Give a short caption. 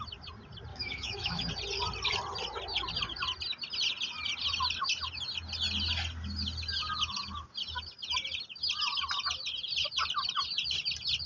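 Chickens clucking, over a constant dense high-pitched chirping.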